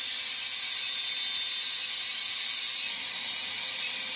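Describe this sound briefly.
Steady hiss with a faint steady hum-like tone underneath.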